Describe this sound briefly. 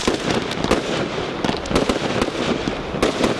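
A 'Fireworks Crazy' Cat 3 combination Roman candle barrage firing.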